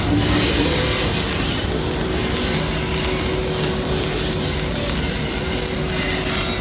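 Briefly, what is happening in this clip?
Arc welding on the steel floor plate of a truck bed: a steady frying crackle of the welding arc as a bead is laid.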